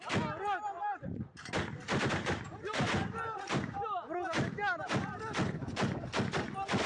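Repeated gunshots from firearms, a few shots a second in an irregular run, with men shouting between and over them.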